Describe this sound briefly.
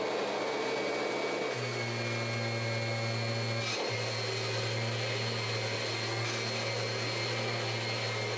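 Kirby G6 upright vacuum cleaner with standard brush roll running loudly and steadily while pushed in passes over sand-laden deep-pile carpet.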